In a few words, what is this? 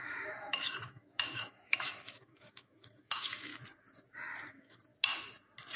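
spoon and bowl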